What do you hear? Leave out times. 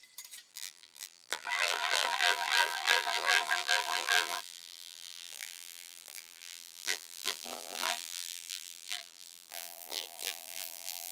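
Noodles, beef and vegetables sizzling in hot oil in a wok while a metal perforated ladle stirs them, scraping and clicking against the pan.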